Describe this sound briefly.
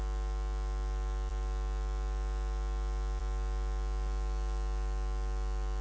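Steady electrical mains hum and buzz: a low drone with many evenly spaced overtones, holding level throughout with nothing else over it.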